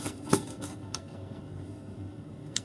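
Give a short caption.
Round metal tin being opened and unpacked by hands in nitrile gloves.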